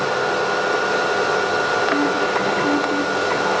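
CNC router's electric spindle cutting a board under its airtight dust hood, with the dust extraction drawing air through the hood: a steady whining hum over a rush of air.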